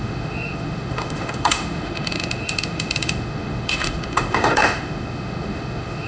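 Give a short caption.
Hot glue gun being handled.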